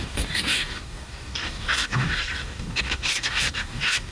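Several brief, faint rustles and scrapes of paper and cardstock being handled, as a scrapbook tag slides out of and back into its pocket on an album page.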